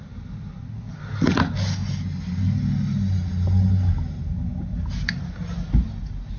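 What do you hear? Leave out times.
Close handling noise.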